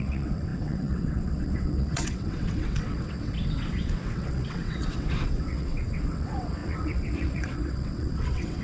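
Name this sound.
insects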